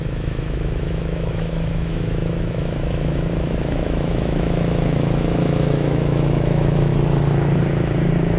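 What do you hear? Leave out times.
Low, steady engine hum of a passing motor vehicle.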